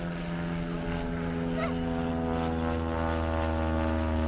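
Light propeller aircraft flying overhead, its engine droning steadily and growing louder as it comes closer.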